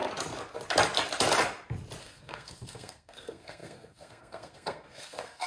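Cardboard box flaps and a paper insert rustling and crinkling as a small retail box is opened and its contents pulled out. A run of rustles, loudest a half to one and a half seconds in, then softer handling.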